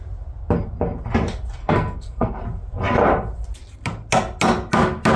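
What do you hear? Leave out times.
Bolts being fastened through wooden bench slats into a cast-iron frame.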